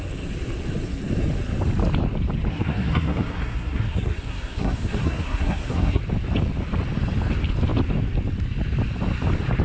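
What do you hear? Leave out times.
Wind buffeting an action camera's microphone on a mountain bike riding fast down dirt singletrack. Under it are tyre rumble on dirt and frequent rattles and knocks from the bike over bumps.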